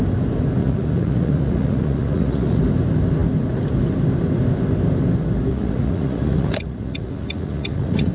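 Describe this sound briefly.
Inside the cabin of a moving Nissan March 1.2, its three-cylinder engine hums steadily under road and tyre noise.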